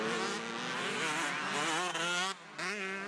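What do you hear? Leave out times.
Several motocross bikes racing, their engines revving up and down as they accelerate and shift through corners, overlapping one another.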